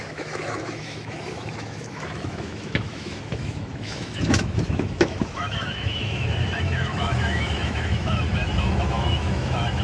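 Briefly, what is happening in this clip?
Suzuki outboard motor on a towboat running at low speed while the boat manoeuvres in shallow water.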